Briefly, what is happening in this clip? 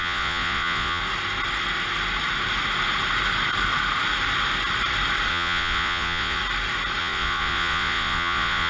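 2002 Yamaha SX Viper 700 snowmobile's two-stroke triple engine running at a steady pace while the sled is ridden along a snow trail. The sound is loud and even throughout, with no revving up or down.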